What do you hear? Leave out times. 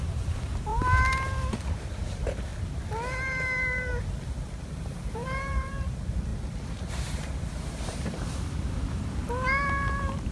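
A tabby cat meowing repeatedly.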